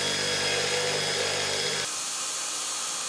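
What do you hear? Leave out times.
An electric power tool runs steadily.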